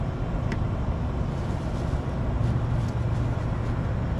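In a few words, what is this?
traffic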